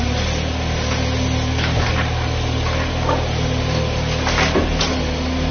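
Yanmar SV18 mini excavator's three-cylinder diesel engine running steadily while the arm and bucket work, with a few short knocks and scrapes of the bucket on rubble about one and a half seconds in and again near the end.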